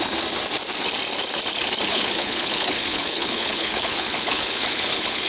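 O scale battery-powered 44-tonner model locomotive running with its freight cars: a steady whir and rattle of the motor, gears and wheels rolling on the track, with a few faint ticks.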